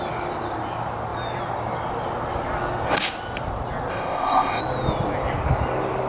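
A golf iron striking the ball in a full swing: one sharp crack about three seconds in.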